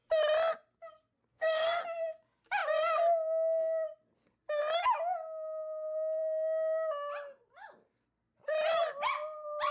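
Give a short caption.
A small dog howling.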